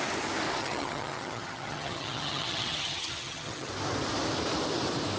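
Sea waves washing onto the shore, a steady surf noise that swells louder about four seconds in, with wind buffeting the microphone.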